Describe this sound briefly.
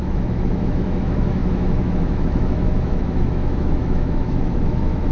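Tractor engine running steadily under way, a dense low rumble with a regular pulsing in its level.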